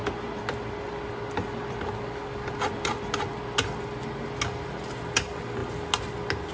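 Wooden spatula stirring a thick cream sauce in a nonstick pan, with irregular light clicks and knocks as it strikes the pan, over a steady faint hum.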